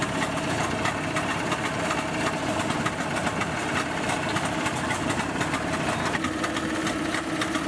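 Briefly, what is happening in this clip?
An engine idling steadily, with a fast, rough rattle running through it.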